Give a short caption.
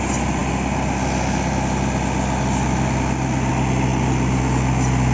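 Mahindra 415 DI tractor's diesel engine running steadily under load as the tractor pulls through deep mud.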